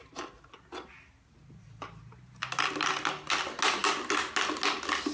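Plastic toy pieces clicking and rattling as a toddler handles them and takes the toy apart: scattered clicks at first, then a fast run of clicks and rattles about two and a half seconds in.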